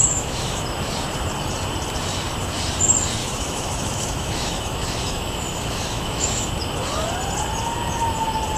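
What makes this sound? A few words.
songbird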